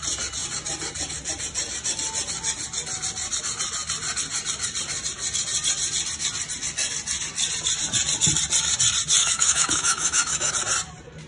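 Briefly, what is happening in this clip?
Wet whetstone rubbed back and forth along the steel blade of a Chinese cleaver in quick, steady, rhythmic strokes, sharpening the edge.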